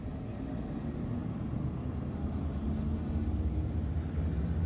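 City traffic with a steady low rumble of buses and cars moving through an intersection, while a ZiU-682G trolleybus pulls across.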